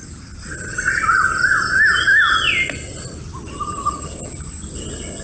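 Woodland birds singing: several phrases of quick rising-and-falling notes and a short falling whistle, over a steady high hiss and a constant low rushing background. A single sharp click about two and a half seconds in.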